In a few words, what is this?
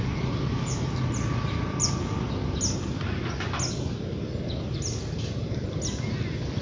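bird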